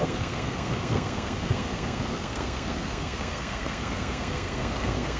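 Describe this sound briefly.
Heavy rain pouring steadily onto a flooded road, with vehicles driving through the standing water, their tyres swishing and spraying it aside.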